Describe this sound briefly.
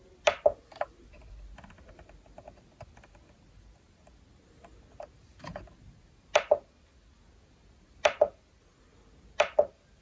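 Front-panel buttons of an SMC4-4-16A16B CNC motion controller clicking as they are pressed to step through its menus: about eight sharp clicks at irregular intervals, several of them doubled.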